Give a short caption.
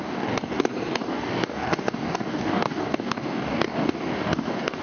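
Fireworks display: a continuous barrage of aerial shells bursting with booms and dense crackling.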